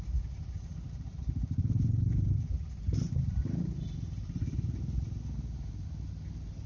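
City traffic dominated by small motorcycles and scooters, their engines running in a steady low rumble as they ride close by. There is a louder engine swell about one and a half seconds in and a short sharp knock about halfway through.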